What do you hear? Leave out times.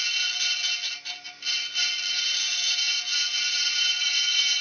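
Dremel rotary tool running slowly with a carbide bit, grinding the rough casting of an aluminium motorcycle wheel.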